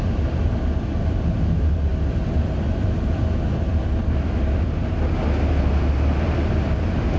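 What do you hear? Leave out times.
Electric train running along the track with a steady low rumble.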